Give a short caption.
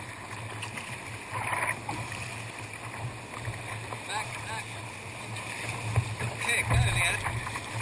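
Sea kayak paddled through choppy sea water: paddle strokes and water splashing against the hull, with surf washing over nearby rocks.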